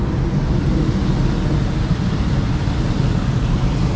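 Steady low rumble with a hiss over it: outdoor background noise with no distinct events.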